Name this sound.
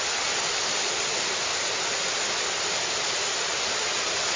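tidal current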